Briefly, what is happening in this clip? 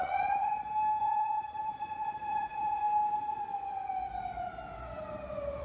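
Japanese police car siren wailing.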